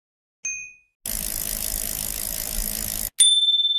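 A short bell-like ding, then about two seconds of steady hiss that cuts off suddenly, then a sharp, brighter ding whose single tone rings on and fades.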